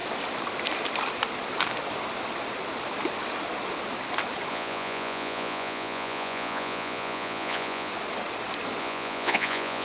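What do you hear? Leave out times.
Shallow rocky river flowing steadily over stones, with a few sharp clicks and small splashes now and then.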